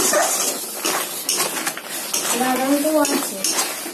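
Metal spatula scraping and clinking against a metal karai as a thick, crumbly mixture is stirred on the stove, in quick irregular strokes. A voice is heard briefly in the background about two and a half seconds in.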